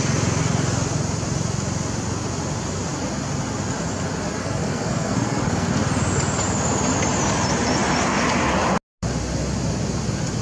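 Steady road traffic noise, swelling as a vehicle passes and cutting out for a moment about eight and a half seconds in.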